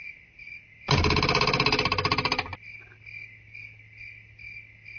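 Crickets chirping steadily, about two chirps a second. About a second in, a louder rapid buzzing trill lasts about a second and a half.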